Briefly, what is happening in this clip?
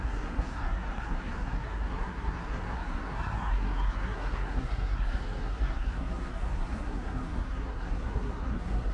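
Steady city street traffic noise: a constant low rumble of vehicles with an even hiss over it, no single event standing out.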